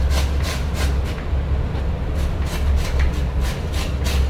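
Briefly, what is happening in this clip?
Peeled potato being sliced on the slicing blade of a stainless steel box grater.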